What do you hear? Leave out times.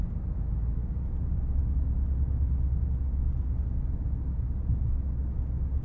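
Steady low road and engine rumble heard from inside the cabin of a moving car. A few short dull thumps stand out.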